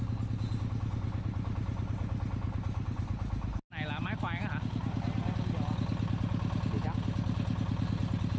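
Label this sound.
drilling rig engine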